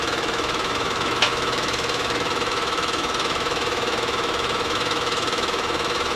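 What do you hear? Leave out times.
8mm film projector running steadily.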